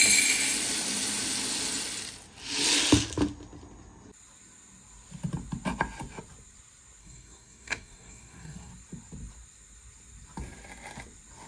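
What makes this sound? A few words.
lentils pouring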